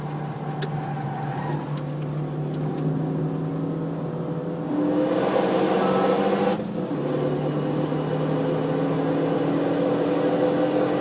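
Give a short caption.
Renault Mégane RS250's turbocharged 2.0-litre four-cylinder engine, heard from inside the cabin on track.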